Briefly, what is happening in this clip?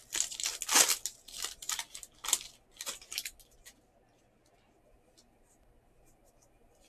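A trading card pack's wrapper being torn open and crinkled.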